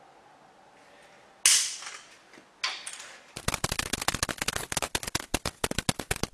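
Click-type torque wrench ratcheting on the main bearing cap bolts of a 5.9 Cummins 12-valve block, at the 75 ft-lb stage of torquing: two separate metallic knocks, then a rapid run of clicks, about ten a second, for some three seconds.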